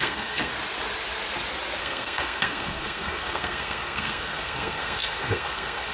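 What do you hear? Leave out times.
Scattered light clicks and knocks of kitchen handling over a steady hiss.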